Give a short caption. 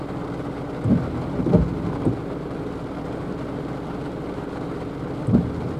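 Steady rain falling on a car's roof and windows, heard from inside the car.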